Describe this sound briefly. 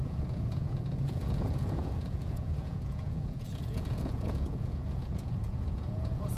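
A small hatchback's engine heard from inside the cabin during a timed slalom run, the revs going up and down as the car is driven through the cones.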